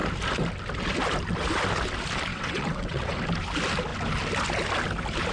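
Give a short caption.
Water slapping and splashing against a fishing kayak's hull, with wind on the microphone, as a hooked tuna tows the kayak along.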